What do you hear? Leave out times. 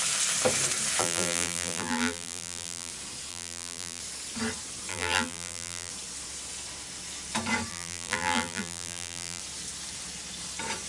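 Pork steak sizzling on a hot clay grilling plate.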